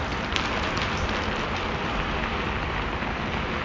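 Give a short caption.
Steady rain: an even hiss with scattered sharp drop ticks.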